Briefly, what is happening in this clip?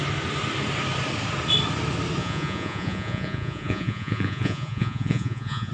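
A steady low engine drone, like a motorcycle running nearby.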